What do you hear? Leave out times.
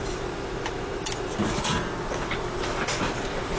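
Sparse sharp clicks and light taps of hand tools being handled and set down, metal tweezers laid on the bench mat.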